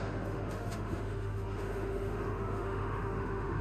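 Doosan Solar 140 LC-V excavator's diesel engine running steadily at an even speed, after a no-start fault was cured with new ignition feed wiring.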